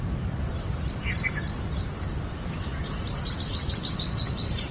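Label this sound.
bird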